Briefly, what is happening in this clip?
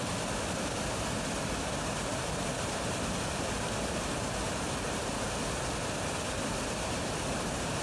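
Large waterfall in flood, a wide fall of muddy brown water crashing onto rocks: loud, steady rushing water with no let-up.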